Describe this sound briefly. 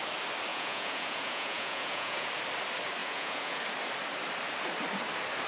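Waterfall cascading over rocks into a stream: a steady, unbroken rush of water that is mostly hiss with little low rumble.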